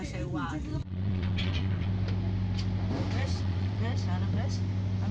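Inside a passenger train carriage: passengers talking over the train's running noise. About half a second in this gives way to a steady low hum from the train with faint voices over it, which cuts off abruptly near the end.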